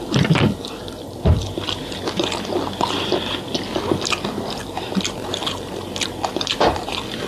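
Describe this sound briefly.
Close-miked eating by mouth: biting and chewing fried fritters, with irregular crisp crunches and wet clicks throughout.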